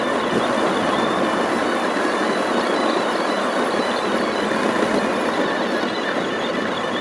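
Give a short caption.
Fast-forwarded audio of a car being towed over snow and ice, heard from inside: the tyre and body noise is sped up into a dense, high squealing hiss with no engine note.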